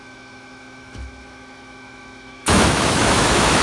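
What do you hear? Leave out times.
Steady electrical hum with several fixed tones from an idling Mazak SQT-100MY CNC turn-mill lathe.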